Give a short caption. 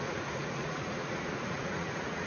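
Shallow rocky stream running over stones and small cascades: a steady rush of water.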